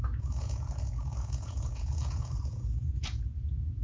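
Sipping water through a Cirkul bottle's mouthpiece and flavor cartridge: a faint airy sucking hiss for about three seconds, then a short click.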